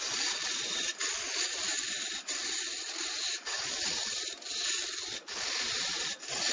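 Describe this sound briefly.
A tool working against red incense wood spinning on a wood lathe.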